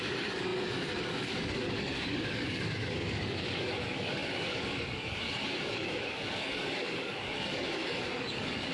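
Freight train of sliding-wall wagons passing close at speed: a loud, steady rumble and rattle of wheels on the rails, with a high hissing ring above it.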